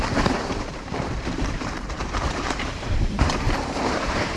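Mountain bike riding fast downhill over a trail of dry fallen leaves: tyres rolling through the leaves and the bike rattling and knocking over bumps, with a heavy low rumble of wind on the microphone. One sharp knock stands out a little past three seconds in.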